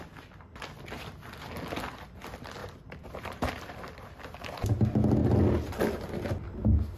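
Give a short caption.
Groceries and containers being handled and put into a refrigerator: irregular knocks and thuds.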